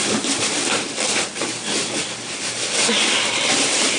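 Plastic wrapping crinkling and rustling as it is pulled off by hand, with a few louder crackles.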